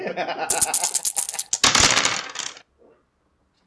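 A twelve-sided die rolled into a wooden dice box, clattering in a quick run of clicks for about two seconds before it settles.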